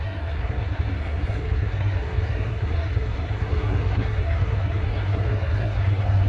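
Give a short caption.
Two diesel-electric freight locomotives working under power at the head of an intermodal train, a steady low engine rumble with humming tones that grows steadily louder as they approach.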